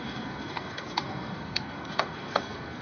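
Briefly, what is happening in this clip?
Brake parts being fitted by hand onto a rear axle housing: a handful of irregular sharp clicks and taps over a steady background hiss.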